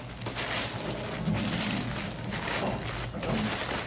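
Thin clear plastic bag crinkling in a series of rustles as a backpack is slid out of it.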